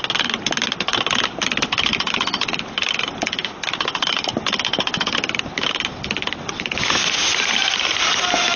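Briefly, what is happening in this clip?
Hand woodcarving: a mallet tapping rapidly on a carving gouge as it cuts into a wooden relief panel.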